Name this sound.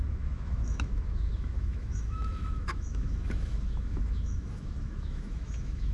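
bird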